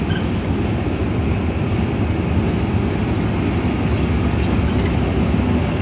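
Empty covered hopper cars of a shoved freight train rolling by at slow speed: a steady rumble of steel wheels on rail.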